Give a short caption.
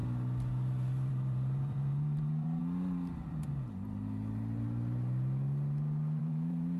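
Sports car engines revving and passing close by, their pitch sweeping up and falling away several times.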